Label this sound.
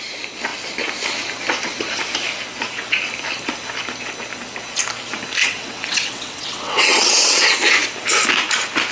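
eating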